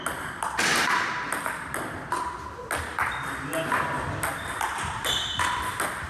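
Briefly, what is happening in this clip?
Table tennis rally: the plastic ball ticking off the rackets and bouncing on the table in quick alternation, echoing in a large hall.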